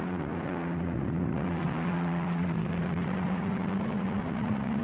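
Propeller warplane's piston engine droning on an old newsreel soundtrack, one steady note that slowly rises in pitch, under constant film hiss.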